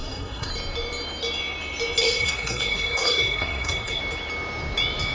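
Small metal bells jingling and ringing irregularly, with several sustained ringing tones, over a steady low rumble.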